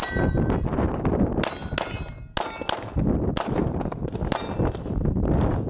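A string of pistol shots fired at steel plates, each sharp crack followed by the clang and ring of the struck steel target, in quick, uneven succession with a short pause a little under two and a half seconds in.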